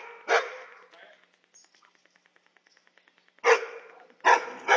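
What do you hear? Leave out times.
A large curly-coated dog barking repeatedly in short, sharp barks, some single and some in quick runs of two or three.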